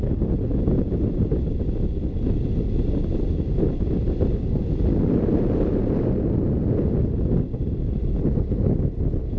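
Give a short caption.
Airflow buffeting the microphone of a hang glider's wing-mounted camera in flight: a steady, loud, low wind rumble.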